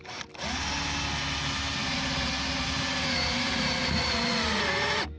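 Electric drill running, boring a small pilot hole through the car's bodywork for a spoiler mount, into a block of wood set beneath. It starts about half a second in, runs steadily, its pitch dips slightly just before it stops.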